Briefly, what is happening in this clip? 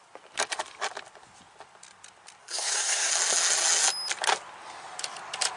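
Cordless power driver spinning a socket to run in the engine cover's bolts, in three runs.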